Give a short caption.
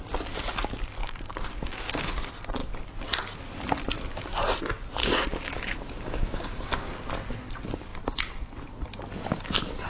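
Close-miked biting and chewing of egg tarts: repeated irregular crunches of the pastry crust and wet mouth sounds of chewing.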